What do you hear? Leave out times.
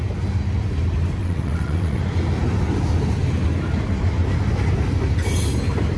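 Norfolk Southern freight cars rolling past close by.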